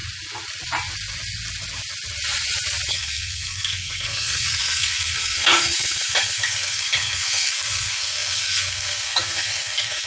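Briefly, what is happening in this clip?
Chicken strips, celery and mushrooms sizzling in hot oil in a wok, stirred with a metal spatula that scrapes and now and then clicks against the pan.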